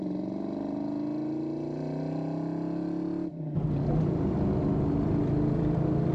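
The 5.0 V8 of a 1990 Ford Mustang LX accelerating hard with its exhaust note climbing steadily in pitch through a gear. About three and a half seconds in it turns abruptly into a louder, rougher, steady engine and exhaust sound with road and wind rush.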